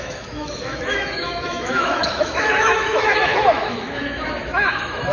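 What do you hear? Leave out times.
A basketball bouncing on a hardwood gym floor, a few separate knocks ringing in the large hall, over the voices of players and spectators.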